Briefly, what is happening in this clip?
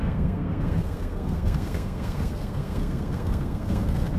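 Road and engine noise inside a moving car's cabin: a steady low rumble.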